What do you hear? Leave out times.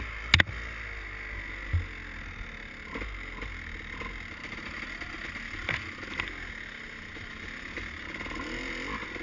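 Dirt bike engine heard from the rider's helmet on a trail ride.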